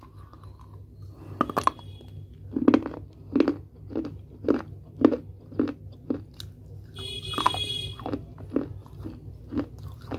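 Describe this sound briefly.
Close-up chewing and crunching of bitten-off pieces of a small baked clay pot.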